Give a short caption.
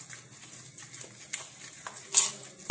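Metal spoon stirring and scooping a thick minced chicken mixture in a plastic bowl: irregular sharp clicks and short scrapes as the spoon knocks and drags against the bowl.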